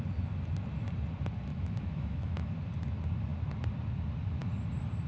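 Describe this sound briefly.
ST44 (M62) locomotive's 14D40 two-stroke V12 diesel running as the train pulls away, a steady low rumble with occasional faint clicks.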